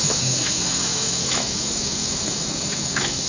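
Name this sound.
insects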